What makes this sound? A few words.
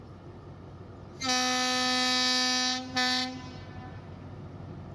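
train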